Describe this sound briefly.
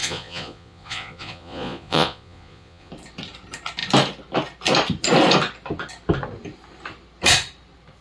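Irregular metallic clicks, knocks and short rattles of a chainsaw's bar and chain being handled and fitted.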